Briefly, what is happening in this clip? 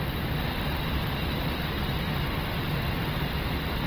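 Steady flight-deck noise of an Airbus A321 in descent: airflow and engine hum with a faint low drone, unchanging throughout.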